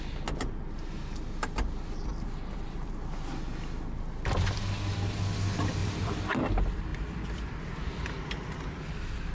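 Car cabin with a steady low hum and a few sharp clicks. About four seconds in, a small electric motor runs with a steady low whirr for about two seconds and stops with a thump.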